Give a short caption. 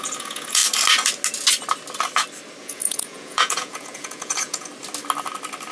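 Irregular metallic clinks, taps and clatter as the rusty parts of an antique hand plane are handled and taken apart with a screwdriver and set down on a wooden bench.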